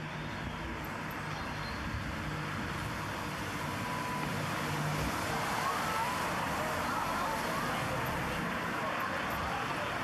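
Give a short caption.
Steady ambient wash of car traffic with voices mixed in, growing steadily louder.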